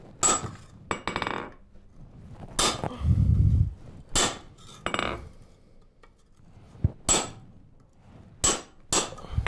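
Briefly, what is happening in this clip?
Hand hammer striking a cold chisel held on steel plate laid on an anvil, cutting a groove along a curved outline.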